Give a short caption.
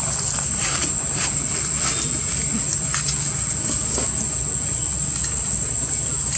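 A steady, high-pitched insect drone, with scattered light clicks and crackles of a dry leaf being handled by a baby macaque.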